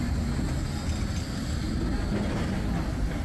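Bombardier Flexity 2 tram running slowly past at close range under a speed restriction, a steady low-pitched noise from the car on the rails.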